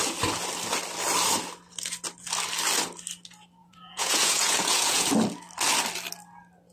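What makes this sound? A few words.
plastic bag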